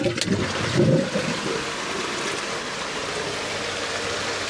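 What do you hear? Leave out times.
Pool pump running a Lacron sand filter on backwash: a steady rush of water through the filter and pipework.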